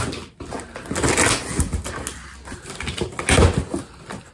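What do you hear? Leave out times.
Trauma shears cutting through the packing tape and cardboard of a parcel: scraping and crinkling with several sharp snaps as the tape gives way, and the box being handled and its flaps pulled open. The sounds are irregular.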